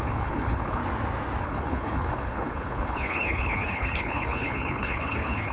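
A steady low rumble, with a high, evenly warbling alarm tone, wavering up and down about five times a second, starting about halfway through.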